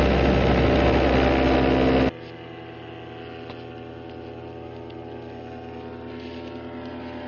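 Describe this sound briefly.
Paramotor engine running loud and close, heard from the pilot's own frame.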